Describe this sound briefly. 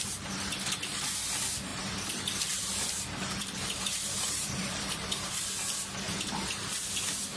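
Rotary pre-made bag packing machine running.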